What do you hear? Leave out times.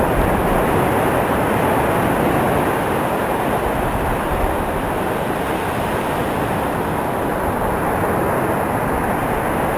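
Steady surf breaking and washing up the beach, with wind rumbling on the microphone.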